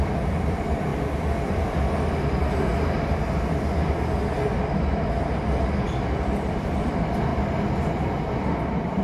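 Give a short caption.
Interior running noise of a Bombardier MOVIA 456 metro train on Shenzhen Metro Line 1. A steady low rumble from wheels on rail sits under a constant whine.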